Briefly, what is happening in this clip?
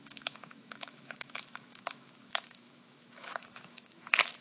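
Clear plastic bag crinkling in irregular bursts as the soft foam squishy toy sealed inside it is squeezed and turned in the hands. A faint steady low hum runs underneath.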